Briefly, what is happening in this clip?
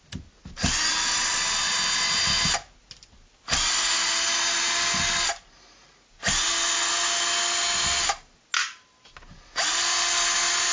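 Hilti cordless screwdriver backing screws out of a DeWalt impact driver's plastic housing.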